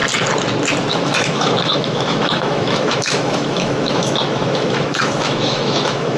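Close-miked chewing of a mouthful of collard green wrap with turkey, cheese and pickle: smacks and small crunches about twice a second, a few of them sharper than the rest.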